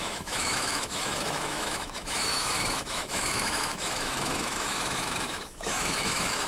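Redcat Gen8 V2 RC crawler's electric motor and gear drivetrain running as it crawls through deep snow on Interco Super Swamper tires, faint and steady with several brief breaks.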